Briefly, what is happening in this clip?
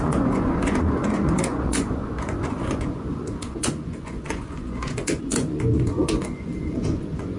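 Small neodymium magnetic balls clicking as they snap onto each other and onto a magnetic-ball model, a steady run of irregular light clicks as rows are pressed into place.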